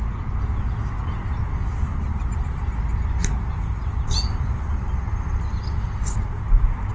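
Outdoor ambience: a steady low rumble with a faint high steady tone over it, two sharp clicks about three and a half and six seconds in, and a brief falling chirp between them.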